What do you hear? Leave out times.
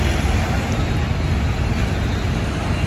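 Force Traveller ambulance's diesel engine running with a steady drone, heard inside the cab while driving.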